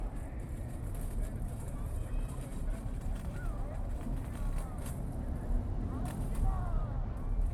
Ignacio Zaragoza, Centro, León, Gto., Mexico - Plaza Expiatorio aún durante la pandemia de COVID-19.
Plaza Expiatorio during the COVID-19 pandemic still.
Now with more people because 41.43% of the country is fully vaccinated to this date.
You can hear the toy of a child playing nearby, people coming and going, cars passing, a traffic officer, among other things.
I made this recording on October 23rd, 2021, at 8:34 p.m.
I used a Tascam DR-05X with its built-in microphones.
Original Recording:
Type: Stereo
Plaza Expiatorio aún durante la pandemia de COVID-19.
Ahora ya con más gente debido a que el 41,43% del país está completamente vacunada a esta fecha.
Se escucha el juguete de un niño jugando en la cercanía, gente que va y viene, carros pasando, un oficial de tránsito, entre varias cosas más.
Esta grabación la hice el 23 de octubre de 2021 a las 20:34 horas.
Usé un Tascam DR-05X con sus micrófonos incorporados.